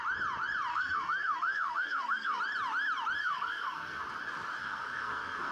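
Fire engine siren sounding a fast yelp, its pitch sweeping up and down about four times a second, then switching to a faster warble that blurs the sweeps together about three and a half seconds in.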